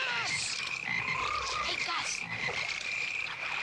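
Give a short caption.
Chorus of many frogs croaking, with a steady high trill running throughout and a few louder calls standing out; splashing in pond water.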